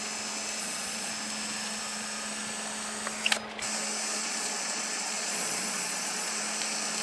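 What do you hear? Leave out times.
TIG welding a large steel nut onto a steel plate: a steady arc hiss laced with a high-pitched whine from a faulty shielding-gas pressure regulator.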